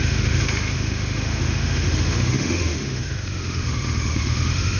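Yamaha XJ700's air-cooled inline-four engine idling steadily through its exhaust, the level dipping briefly about three seconds in.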